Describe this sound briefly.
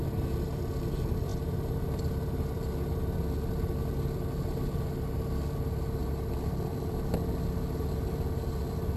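Light aircraft's piston engine and propeller running steadily at low power while taxiing, heard inside the small cockpit as an even drone with a held hum. A few faint clicks.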